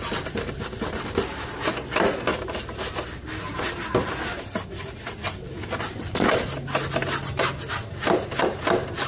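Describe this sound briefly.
Continuous rubbing and scraping, with many sharp clicks and knocks scattered through it, from hand work on a cassette player's parts during its restoration.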